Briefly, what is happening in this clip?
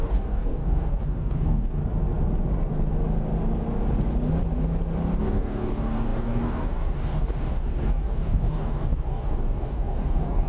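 Chevrolet Corvette C5 Z06's LS6 V8 driven hard around a race track, heard from inside the cabin. The engine note climbs in pitch several times under acceleration and drops back between pulls, over steady road and wind noise.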